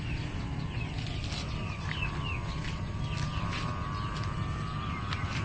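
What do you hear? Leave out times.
Rural evening ambience: scattered short bird chirps over a steady high insect hum.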